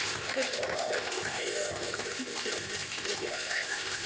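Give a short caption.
Motorized stadium of a Beyblade Burst Speedstorm Motor Strike battle set running with a steady rattling hum.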